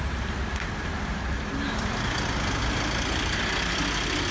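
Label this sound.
truck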